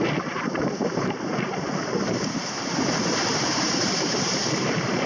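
Rough sea breaking and washing over large rocks on a breakwater, a steady rushing surf with wind buffeting the microphone. The hiss of spray swells about three seconds in as a wave bursts over the boulders.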